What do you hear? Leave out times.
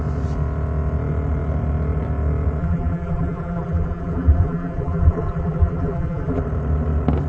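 Steady low mechanical hum, even throughout, with a few faint clicks.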